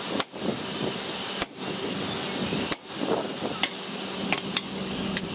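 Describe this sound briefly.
Hammer blows ringing on steel at an anvil, where a tool is held against a red-hot steel bar.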